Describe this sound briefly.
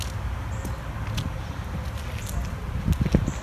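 2012 Suzuki Burgman 400 scooter's liquid-cooled, fuel-injected single-cylinder engine idling with an even pulse.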